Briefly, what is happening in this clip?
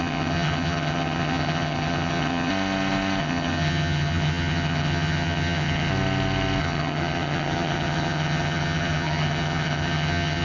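Paramotor engine running steadily in flight, with wind rumbling on the microphone.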